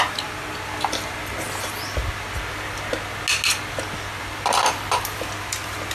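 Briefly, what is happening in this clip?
Chopsticks and spoons clicking against plastic bowls and a metal hotpot while eating: scattered short clicks.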